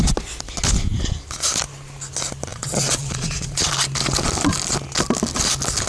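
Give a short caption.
Handling noise on a phone's microphone.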